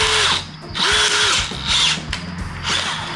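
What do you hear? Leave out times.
Cordless drill boring a hole through the steel of an excavator bucket with a twist bit.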